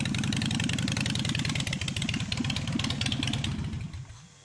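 Harley-Davidson Forty-Eight Sportster's air-cooled 1200 cc V-twin running loud through unbaffled straight drag pipes, its firing pulses heavy and uneven. The sound stops abruptly about three and a half seconds in, leaving a faint hum.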